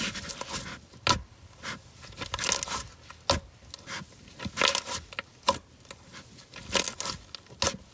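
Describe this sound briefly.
Thick peach cloud cream slime being kneaded, folded and stretched by hand on a plastic tray.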